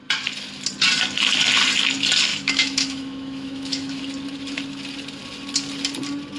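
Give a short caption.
Crisp deep-fried cauliflower pieces clattering in a stainless-steel colander.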